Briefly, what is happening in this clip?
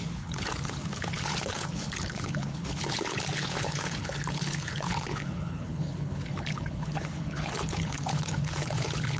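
Hands crushing and kneading soft charcoal pieces under water in a bowl, which keeps sloshing and splashing, with irregular crackly squelches as the pieces crumble.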